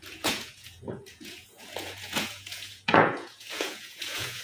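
Plastic courier mailer bag crackling and tearing as it is slit with a knife and pulled open, in short irregular rustles with the loudest crackle about two and a half seconds in.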